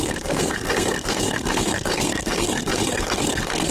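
The Tubby Custard machine running in a steady, even rhythm while pink custard pours from its spout into a bowl.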